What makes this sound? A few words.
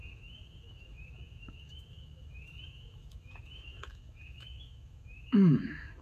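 night chorus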